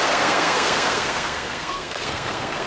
Sound effects > Human sounds and actions
MALLORCA BEACH 07
Recorded on a small beach on the south of the Island. Some waves and some sounds of the water hitting against rocks. People can be heard sometimes down the beach. Recorded with a Zoom H6 and compressed slightly
mallorca, beach, waves